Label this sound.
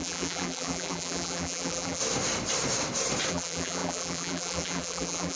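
frame saw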